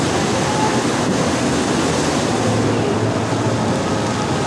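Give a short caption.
Steady rushing splash of a tall vertical fountain jet falling back into a pool of water.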